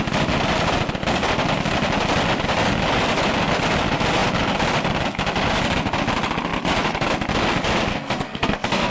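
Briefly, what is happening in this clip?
Massed gunfire from a line of soldiers' rifles firing together: a loud, dense stream of overlapping shots with no break.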